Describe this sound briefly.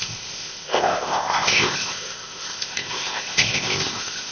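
Pork belly slices and steaks sizzling directly over hot charcoal on a kettle grill as they are seared crisp. Metal tongs click and scrape on the grate at intervals as the meat is turned and moved.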